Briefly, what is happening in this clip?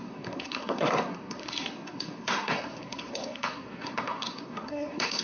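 Clatter of an Instant Pot multicooker's lid and power cord being handled: a string of short knocks and clicks.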